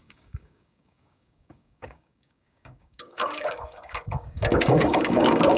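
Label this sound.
liquid pouring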